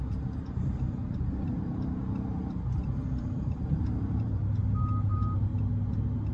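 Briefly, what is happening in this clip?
SRT 392's 6.4-litre HEMI V8 heard from inside the cabin on the move.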